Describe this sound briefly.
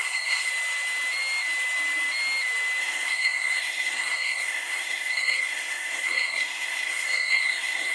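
Security fog generator discharging a jet of fog with a loud, steady hiss that grows slightly louder.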